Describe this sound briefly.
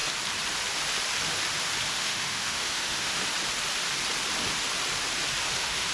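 Bayad Waterfall, a little waterfall falling down a rock face into a shallow pool: a steady, even rush of falling water.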